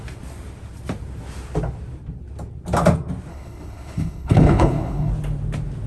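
Apartment front door being unlatched and pushed open, with one sharp clack about two-thirds of the way through. Lighter clicks and shoe scuffs on the tiled entryway come before and after it.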